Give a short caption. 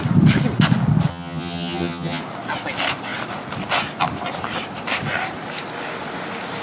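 Dogs moving about in snow: scattered short crunching steps.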